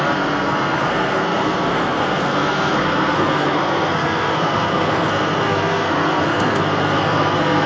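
Diesel engine of a 32-tonne concrete mixer truck running steadily as the truck drives along.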